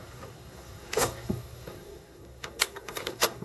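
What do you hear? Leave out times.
Cabin door key-card lock and lever handle clicking as the door is unlocked and opened.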